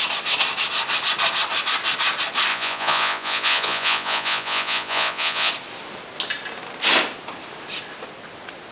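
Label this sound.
ratchet wrench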